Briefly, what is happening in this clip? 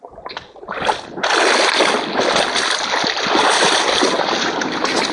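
Water splashing and sloshing as a hand net is worked through a shallow, stony stream, in two spells.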